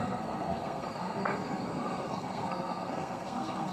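A bird calling: a quick run of short, high chirps, each sliding downward in pitch, over a steady hiss of forest background, with a single click about one and a half seconds in.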